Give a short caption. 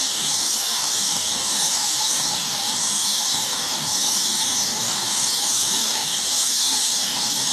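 Hose-fed paint spray gun hissing steadily as it sprays roof paint onto terracotta roof tiles, the hiss pulsing slightly and evenly, with a faint wavering whine beneath it.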